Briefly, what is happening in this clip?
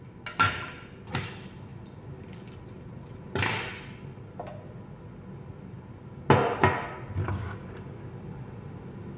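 Green plastic blade cartridges of a hand-crank vegetable spiralizer being handled and set down on a wooden table.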